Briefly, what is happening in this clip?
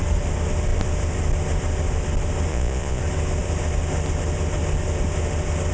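Tow boat's engine running steadily under load while pulling water skiers, with wind and churning wake water.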